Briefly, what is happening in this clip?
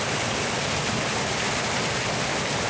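A small waterfall cascading over boulders into a rock pool, a steady, even rush of water.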